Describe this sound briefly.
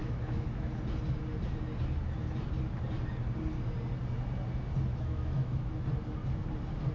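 City traffic in a slow queue, dominated by the low, steady rumble of a bus's engine running right alongside.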